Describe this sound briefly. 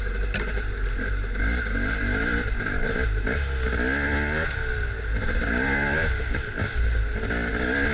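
Dirt bike engine revving up and falling back over and over as it is ridden along a wooded trail, heard from a camera on the bike with steady wind rumble.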